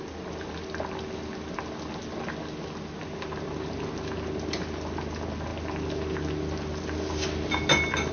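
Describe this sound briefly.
Pot of pork and leeks simmering in braising liquid on a gas stove: steady bubbling, with scattered sharp clicks and taps of chopsticks against the steel pot.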